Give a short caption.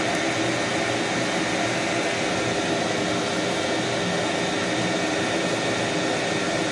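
A fan-driven machine running with a steady whirring hum, with a few constant tones in it and no change in level.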